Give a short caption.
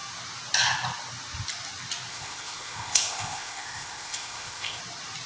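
Spoon and tableware clinking on dishes during a meal: scattered light clicks and taps.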